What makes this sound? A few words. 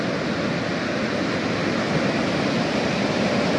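ocean waves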